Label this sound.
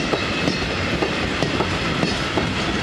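train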